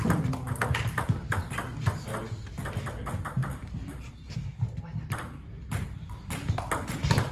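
Table tennis ball clicking repeatedly off the bats and the table in fast rallies, with a quieter spell in the middle between points.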